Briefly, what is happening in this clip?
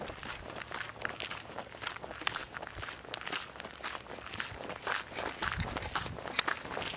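Footsteps of a hiker walking at a steady pace on a gravel and dirt trail.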